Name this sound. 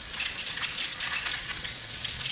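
crackling noise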